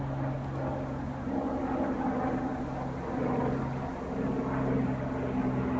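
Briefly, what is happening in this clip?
Class 73/9 electro-diesel locomotives running on their MTU diesel engines as the test train moves away: a steady engine drone whose pitch sinks slowly.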